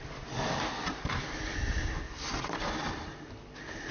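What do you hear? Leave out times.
A laptop being handled, turned over and opened on a table: irregular clicks, taps and knocks of its casing against the surface and hands.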